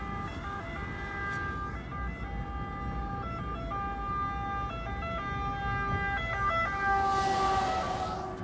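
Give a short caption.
Two-tone siren of an Italian fire engine, switching back and forth between two pitches.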